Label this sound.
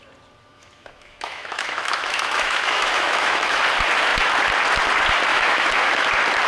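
applause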